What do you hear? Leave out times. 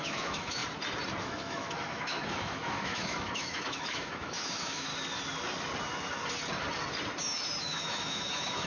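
Induction bar-heating line in a forging shop running: steady loud machine noise and hiss with frequent clanks of steel bars.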